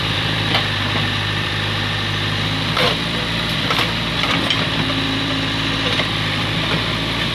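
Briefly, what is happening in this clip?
Case 580K backhoe's diesel engine running steadily while the backhoe digs out roots and branches.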